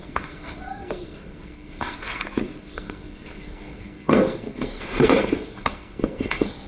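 Handling knocks and clatters in an aluminium cooking pot as whole fish are laid in and pushed into place by hand, with the loudest knocks about four and five seconds in and smaller clicks between.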